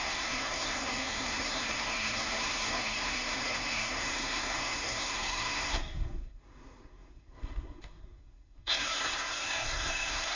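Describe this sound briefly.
Cordless drill boring a wire hole through a PVC end cap.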